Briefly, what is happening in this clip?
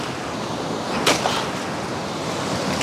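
Machete chopping and trimming a wooden stick: about a dozen sharp, irregularly spaced chops over a steady rushing noise.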